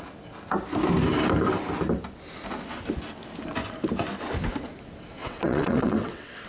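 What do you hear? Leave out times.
Wooden fence-picket boards handled on a wooden tabletop.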